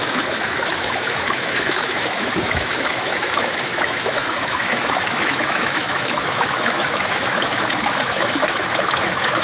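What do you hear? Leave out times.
Stream water running and trickling over rocks, a steady rush.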